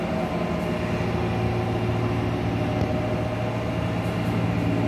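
A steady mechanical hum of a running fan motor, with one short click about three seconds in.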